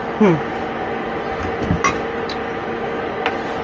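A ceramic rolling pin is set down on the counter with one sharp knock about two seconds in, followed by a lighter tap near the end. A steady low hum runs underneath, and a short 'hmm' comes at the start.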